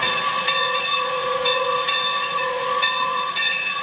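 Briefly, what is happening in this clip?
Skunk Train steam locomotive venting steam: a loud hiss with a steady whistling tone.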